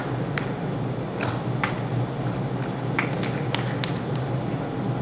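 Gymnast's feet and hands tapping on a balance beam during a routine: about ten sharp taps, scattered, with a quick run of several near the middle, over a steady low hum.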